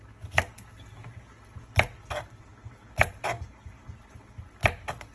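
Kitchen knife slicing a cucumber into rounds on a wooden cutting board, the blade knocking the board about eight times at an uneven, unhurried pace, often two knocks close together.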